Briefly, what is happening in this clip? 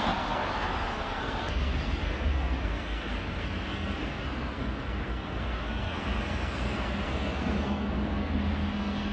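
Street traffic: cars going by on a road.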